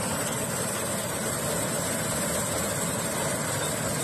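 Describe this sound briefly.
Malkit 997 combine harvester running steadily as its header cuts through dry okra plants: a constant engine and machinery noise with a steady high hiss over it.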